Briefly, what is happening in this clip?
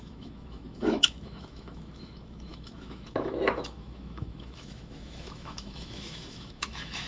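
A person chewing food with the mouth closed, with a few short clicks and clinks of utensils against dishes scattered through.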